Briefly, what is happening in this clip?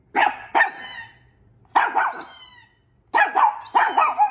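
A dog barking repeatedly and loudly.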